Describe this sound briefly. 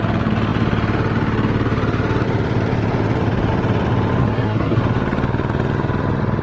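Kubota walking tractor's single-cylinder diesel engine running steadily under load as it hauls a loaded trailer and its lugged wheels churn through deep mud, its note shifting a few times.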